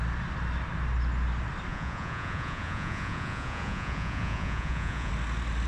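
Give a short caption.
Steady hum of city road traffic.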